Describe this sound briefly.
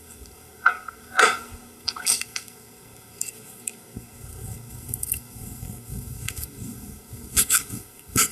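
Pressed powder being scraped and crushed inside its compact with a thin metal tool.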